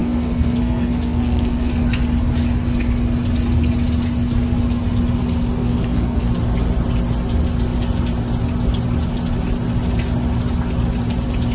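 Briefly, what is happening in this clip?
Light rain and water dripping and running on wet ground, a steady patter of small drips over an even wash.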